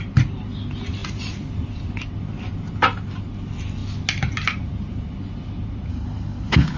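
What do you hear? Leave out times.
Metal spoon tapping and clinking against a bowl and aluminium foil trays while corn mixture is spooned out: a handful of short sharp taps.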